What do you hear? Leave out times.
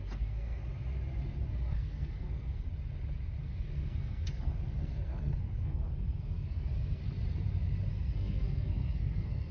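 Low rumble of a car driving, heard from inside the cabin.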